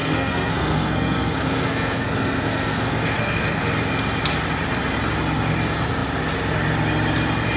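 Steady low hum and hiss of background noise, with a couple of faint clicks in the middle.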